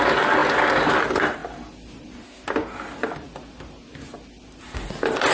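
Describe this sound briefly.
'The Farmer Says' See 'n Say talking toy.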